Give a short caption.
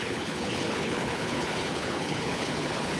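Sawmill circular headsaw, a toothed top saw above the main blade, spinning with the mill machinery running in a steady, even din.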